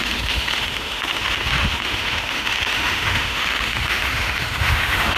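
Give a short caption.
Bicycle tyres rolling over a gravel trail: a steady crackling crunch of stones under the wheels.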